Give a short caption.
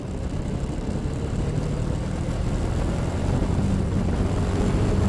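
Yamaha Bruin ATV's single-cylinder four-stroke engine running under way.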